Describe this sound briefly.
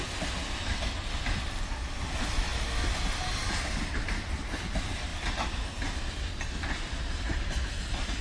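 Freight train of open gondola wagons rolling past. The wheels clatter over rail joints in a continuous rumble.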